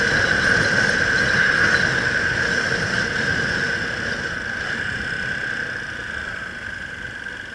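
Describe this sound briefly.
Motorcycle riding at speed, heard from the bike.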